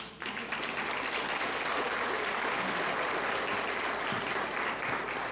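Audience applauding, a crowd of hand claps that swells about half a second in and dies away near the end.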